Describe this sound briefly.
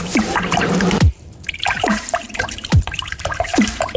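Water dripping into standing water: irregular single drops, each a short plop that falls quickly in pitch.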